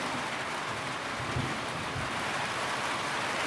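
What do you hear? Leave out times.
Heavy rain pouring steadily onto a corrugated roof, a dense even hiss of drops.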